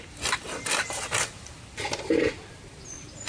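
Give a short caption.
Aar fish being sliced into pieces on a boti, the upright curved cutting blade: a string of about ten faint, sharp clicks and crunches at irregular intervals.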